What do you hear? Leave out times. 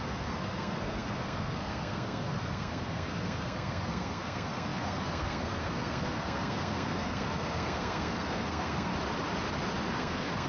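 Mountain stream rushing over boulders and small cascades.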